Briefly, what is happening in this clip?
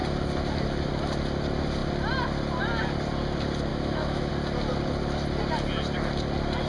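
A steady low hum from a running machine.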